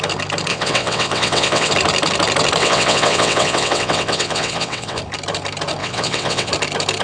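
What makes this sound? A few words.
sewing machine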